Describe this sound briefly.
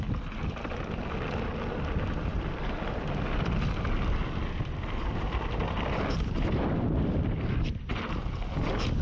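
Wind buffeting the camera microphone as a mountain bike rolls down a dirt and gravel trail.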